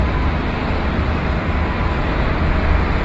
walking on the Road, Traffic Sound, Aircraft flying through
5 May 2014, 14:29